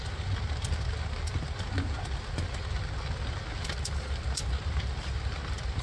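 Small wood campfire crackling, a few sharp pops scattered over a low steady rumble.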